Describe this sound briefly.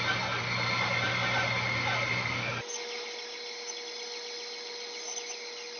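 Bandsaw resawing a thick wooden block lengthwise, the blade running steadily through the wood over the motor's hum.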